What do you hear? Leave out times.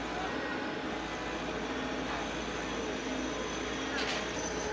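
Wheeled excavator diesel engines running, with people talking in the background.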